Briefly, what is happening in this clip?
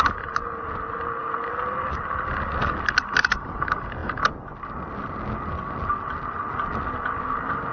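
Fat-tire e-bike in motion: wind buffeting the microphone over a low tyre rumble.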